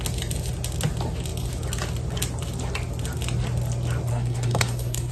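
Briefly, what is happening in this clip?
Silicone spatula stirring a thick, creamy chicken and mashed potato mixture in a skillet: soft wet stirring with small irregular taps and scrapes against the pan.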